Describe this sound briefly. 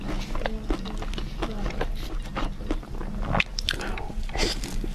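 Close-miked biting and chewing of crisp-crusted pizza, with a constant run of wet, crunchy mouth clicks and crackles.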